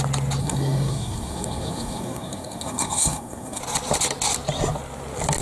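Scattered dry crackles and clicks of footsteps on dry eucalypt leaf litter and twigs, with a louder cluster of crunches near the end.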